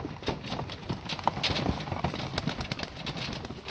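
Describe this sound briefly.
Berlin long-faced tumbler pigeons jostling and flapping in a loft, with irregular wing claps and taps.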